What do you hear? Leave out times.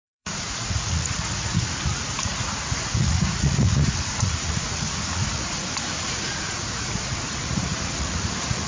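Wind buffeting the microphone in repeated low gusts, with leaves rustling.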